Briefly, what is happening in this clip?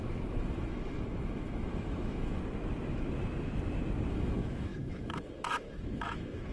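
Wind rushing over the microphone in flight under a paraglider, a steady low buffeting.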